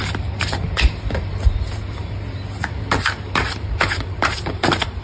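Tarot cards being shuffled by hand: irregular sharp card snaps and clicks, with a short lull in the middle. Near the end several cards spill out of the deck onto the table.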